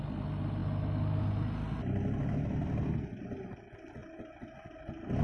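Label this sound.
forklift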